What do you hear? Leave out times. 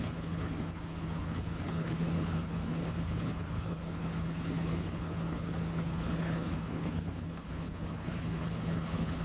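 Steady low hum of a ship's machinery aboard a schooner, under wind noise buffeting the microphone.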